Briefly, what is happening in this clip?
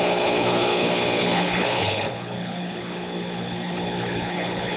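Supermarket refrigeration compressor rack running: a loud, steady mechanical hum with several droning tones over a hiss.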